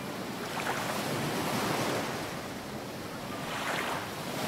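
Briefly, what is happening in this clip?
Ocean surf.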